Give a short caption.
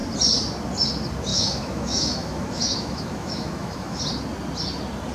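House sparrow chirping.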